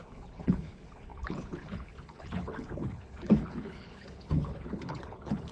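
Water slapping and knocking against the hull of a small drifting boat, in irregular bumps about once a second.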